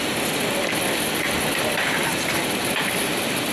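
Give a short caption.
Steady cabin noise of an Airbus A380 taxiing after landing, heard from a window seat.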